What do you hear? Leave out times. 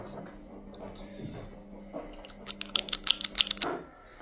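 Hard plastic parts of a 3D-printed battery adapter being handled.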